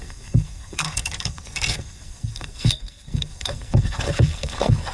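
A hooked bass thrashing and splashing at the water's surface beside the boat during the fight, in several short splashes, the last and longest about four seconds in. Under it, repeated dull knocks from movement in the aluminum boat.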